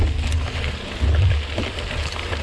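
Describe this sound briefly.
Mountain bike ridden over a dirt singletrack: steady low wind rumble on the microphone with frequent rattles and clicks from the bike and its tyres on the trail.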